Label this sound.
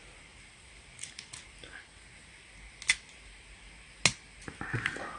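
lock pick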